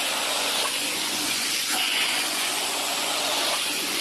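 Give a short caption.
Carpet-cleaning extraction wand drawn across wet carpet, its suction and spray giving a steady hiss.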